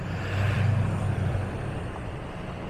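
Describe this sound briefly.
City street traffic.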